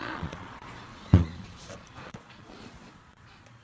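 Handling noise: one sharp knock about one and a half seconds in, with faint rustles and small clicks around it that die away toward the end.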